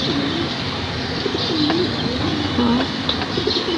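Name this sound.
dove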